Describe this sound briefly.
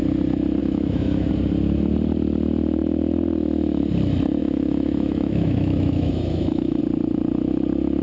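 A Yamaha 125 dirt bike's engine running under a trail rider's throttle. Its pitch repeatedly dips and climbs back as the throttle is eased off and opened again.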